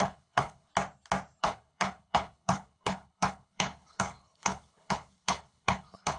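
Carving gouge driven into wood by steady mallet blows, sharp knocks about three a second, cutting against the grain.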